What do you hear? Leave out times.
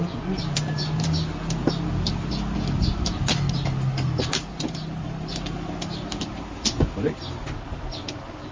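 Mahjong tiles clicking and clacking as players draw, discard and rack them on a mat-covered table: scattered sharp taps, a few louder knocks.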